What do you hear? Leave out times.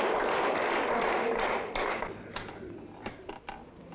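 Audience applause dying away.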